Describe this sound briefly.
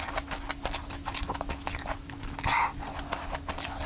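Close-miked eating of sauce-coated fried chicken: biting, tearing and chewing, heard as many small clicks and crunches. A steady low hum runs underneath.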